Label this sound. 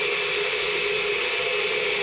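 angle grinder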